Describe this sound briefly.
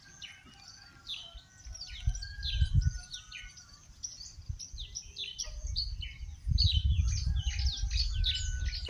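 Many small birds chirping and calling in a dense, continuous morning chorus of rapid high chirps, with some lower warbling notes. Several low rumbles break in at intervals.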